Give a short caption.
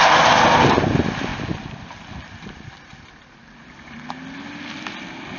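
BMW E39 530d's 3.0-litre M57 inline-six turbodiesel revving hard as the car drifts.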